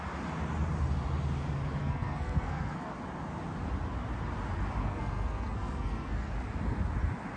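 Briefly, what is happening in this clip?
Road traffic: motor vehicles driving by on a street.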